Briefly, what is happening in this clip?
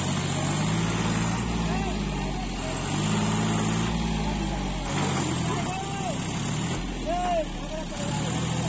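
John Deere 5105 tractor's three-cylinder diesel engine working hard under load as it drives a wheel up out of a dug pit in loose soil. The engine pitch rises and falls repeatedly.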